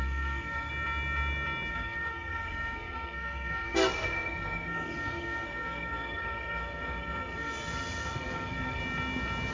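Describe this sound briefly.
Level-crossing warning signal ringing steadily as TasRail diesel locomotive TR08 approaches hauling a cement train.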